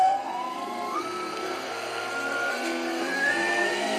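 Small electric outboard motor of an RC boat spinning up sharply and whining, its pitch climbing in steps as the throttle opens. It drives a tiny half-pitch 3D-printed propeller that gives no discernible thrust.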